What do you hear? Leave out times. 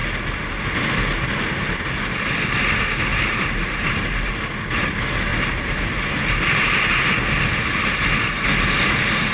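Strong wind buffeting the camera's microphone: a steady low rumble with hiss over it.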